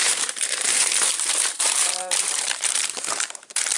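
Thin plastic carrier bag crinkling and rustling while groceries in plastic packaging are rummaged out of it.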